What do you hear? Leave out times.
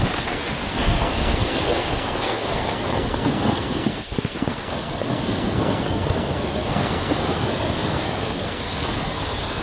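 Snowboard side-slipping down a steep couloir, its edge scraping through slushy snow in a steady hissing rush, with wind noise on the microphone.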